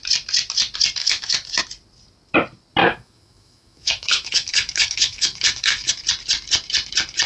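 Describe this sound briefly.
A deck of tarot cards shuffled by hand.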